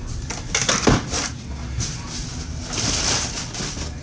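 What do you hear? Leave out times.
Cardboard box and styrofoam packing being handled as the box is opened: a few sharp knocks and scrapes.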